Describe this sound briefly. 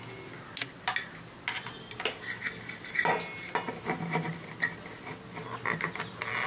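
Clicks and knocks of a speaker binding-post terminal plate, with its soldered wires, being handled and fitted into its cutout in an MDF speaker cabinet.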